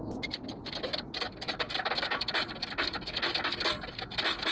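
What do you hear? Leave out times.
Hydraulic shop press's bottle jack being hand-pumped to press out an old control arm bushing.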